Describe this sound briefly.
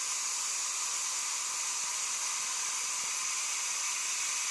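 CNC machining centre plunge milling a slot in stainless steel with a 32 mm four-tooth indexable plunge cutter: a steady high cutting whine and hiss.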